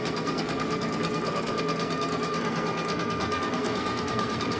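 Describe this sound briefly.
Brother BP3600 embroidery machine sewing steadily at a fast, even stitch rate over a steady motor whine. It is running the tack-down line that fixes the patchwork fabric to the stabiliser in the hoop.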